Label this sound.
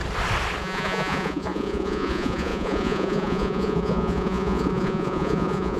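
chairlift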